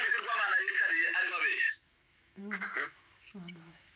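Speech only: a voice talking for about two seconds, then a short silent pause and two brief bits of speech.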